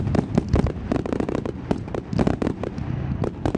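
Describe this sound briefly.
Aerial fireworks going off in a rapid, unbroken barrage.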